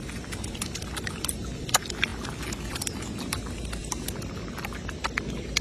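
Hands scooping and squeezing wet floating water plants on shallow water: scattered wet crackles and small splashes, with one sharper click about one and a half seconds in, over a steady low rumble.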